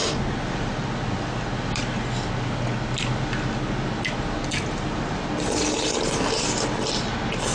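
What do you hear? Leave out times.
Close-up eating sounds: a few sharp clicks of chopsticks against a bowl.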